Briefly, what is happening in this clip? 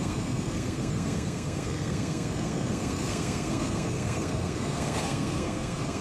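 Ocean waves breaking on the coast in a steady rumbling wash of surf that swells and eases.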